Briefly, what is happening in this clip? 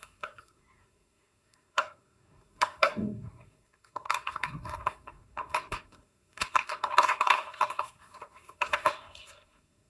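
Small hard plastic toy parts clicking, tapping and rattling in short bursts with pauses, as a pink plastic shower faucet is pushed and snapped onto a plastic toy bathtub.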